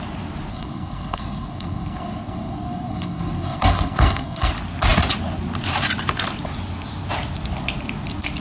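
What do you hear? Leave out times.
Slime being pulled and squeezed by hand, making soft sticky tearing and crackling sounds.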